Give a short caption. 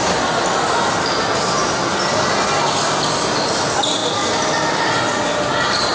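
Echoing gymnasium hubbub of indistinct voices.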